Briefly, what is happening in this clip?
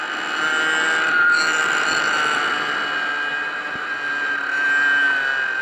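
Go-kart engine heard from an onboard camera.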